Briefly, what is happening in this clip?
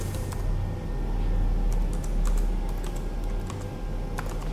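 Typing on a computer keyboard: short irregular runs of key clicks.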